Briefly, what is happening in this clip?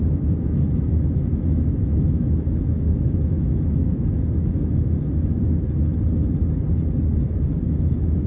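Steady low rumble inside an airliner's cabin in flight: jet engine and airflow noise through the fuselage.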